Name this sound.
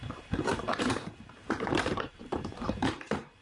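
filament spool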